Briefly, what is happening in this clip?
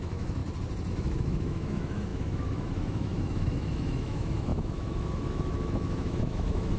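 Steady low rumble of wind and engine noise from riding on a motorbike through town traffic.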